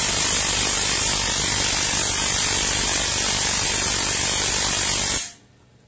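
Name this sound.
impact wrench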